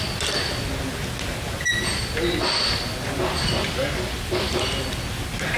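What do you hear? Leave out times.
Screwdriver driving the flathead screws that fasten a steel trip plate to a threading machine's die head: scattered light metallic clicks and clinks, some with a brief high ring.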